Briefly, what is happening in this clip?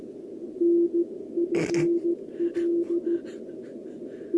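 Morse code being received on a homebrew SST 20-metre QRP CW transceiver through an external amplifier's speaker: a single low tone keyed in dots and dashes over steady receiver hiss. Its pitch shifts slightly now and then as the receiver is tuned.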